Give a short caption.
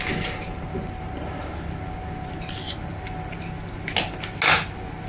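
Cutlery on a plate while eating.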